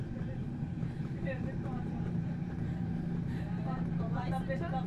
Neuwiedenthal, Hamburg, Deutschland - The S3 Buxtehude and stade train
The train going to Neuwiedenthal on evening. Some turkish people talking loudly and an angry woman with a bike.